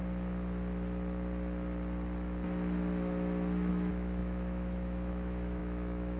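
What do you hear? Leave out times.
Steady electrical mains hum made of several constant pitched tones.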